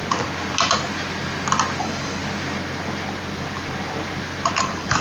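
Computer mouse clicking: a few sharp, scattered clicks, some in quick pairs, with a small cluster near the end.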